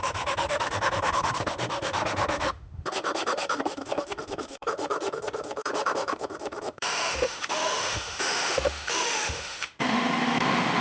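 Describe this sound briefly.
Small motor-driven scroll saw running steadily as it cuts slots in a PVC plate.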